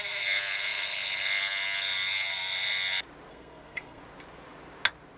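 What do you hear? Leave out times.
Handheld rotary tool with a cut-off disc grinding into the metal hub of a toy wheel, a loud high whine.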